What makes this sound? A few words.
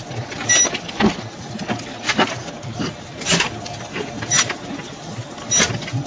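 hand tools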